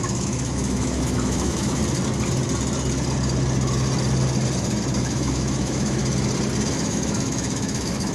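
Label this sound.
diesel locomotive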